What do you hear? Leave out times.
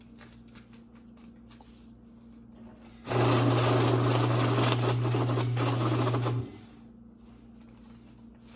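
Electric bill counter running in bursts as stacks of banknotes are fed through it.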